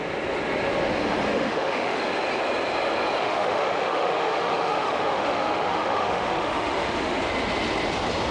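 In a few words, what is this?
freight train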